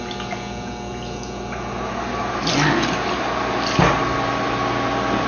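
Soy sauce poured from a glass measuring cup onto pork pieces in a stainless steel pot, a faint liquid splashing that swells about two and a half seconds in. A short sharp knock about three and a half seconds in, and a steady electric hum underneath.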